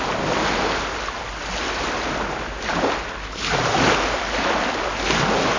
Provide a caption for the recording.
Ambient sounds of sea and people and amusements at Herne Bay, Kent, UK in the last week of July 2021. Things were probably a little quieter than usual because of coronavirus even if the official lockdown ended a week or so earlier.